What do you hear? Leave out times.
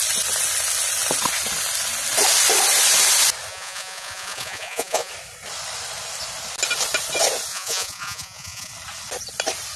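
Sliced brinjal and green chillies sizzling as they fry in a metal pot, with a spoon clicking against the pot as it stirs.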